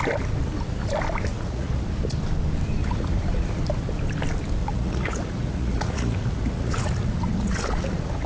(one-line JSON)
{"title": "Lithuania, Sudeikiai, at the lake", "date": "2013-05-19 13:50:00", "latitude": "55.62", "longitude": "25.68", "altitude": "141", "timezone": "Europe/Vilnius"}